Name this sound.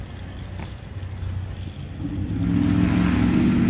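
car engine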